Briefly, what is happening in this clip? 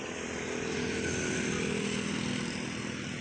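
Road traffic: a motor vehicle's engine passing close by, with tyre and road noise.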